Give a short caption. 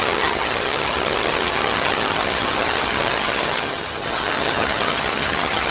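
Waterfall.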